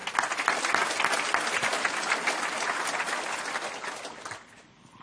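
Audience applauding, with a few louder single claps standing out in the first two seconds; the applause dies away near the end.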